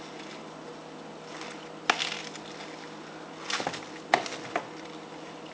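A utensil knocking against a dish as ingredients are stirred together, with four short knocks between about one and a half and four and a half seconds in, over a steady hum.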